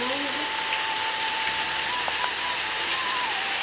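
A thin waterfall falling steadily down a rock face into a shallow pool, a continuous even splashing hiss of water.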